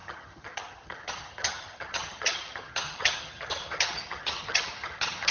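Table tennis ball being struck with a racket and bouncing on the table in a quick rally rhythm. It makes sharp clicks, about four a second.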